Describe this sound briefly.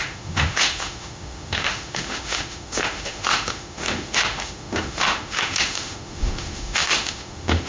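Baked macaron shells being peeled off a baking sheet by gloved hands.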